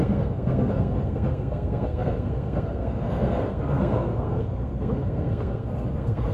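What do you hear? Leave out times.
Running noise of a JR East E531-series electric train at speed, heard from inside the passenger car: a steady noise of the wheels on the rails.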